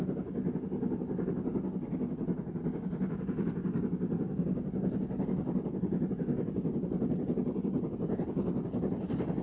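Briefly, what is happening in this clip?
A steam locomotive hauling a train of coaches runs past.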